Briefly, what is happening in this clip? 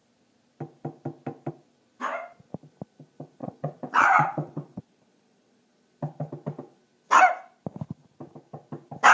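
A small long-haired puppy barking loudly, about ten sharp single barks spread out with pauses, deliberately provoked. Between the barks come low, rapid pulsing sounds.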